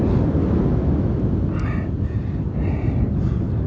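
Wind buffeting the microphone, a steady low rumble, with two faint brief sounds about two seconds in and near three seconds.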